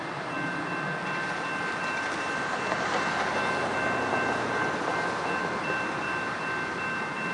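Railroad grade-crossing warning bell ringing, switching on about half a second in with several steady high tones, over the faint rumble of a passenger train approaching in the distance.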